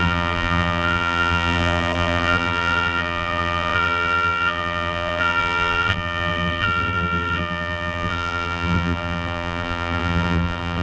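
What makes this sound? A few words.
fire engine siren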